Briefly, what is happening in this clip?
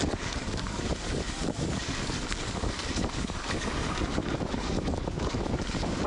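Wind buffeting the microphone over the rumble of a mountain bike's tyres rolling on a dirt trail, with many small rattles and knocks from the ride.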